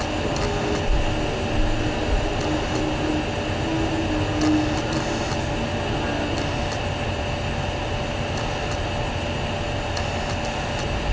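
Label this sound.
room tone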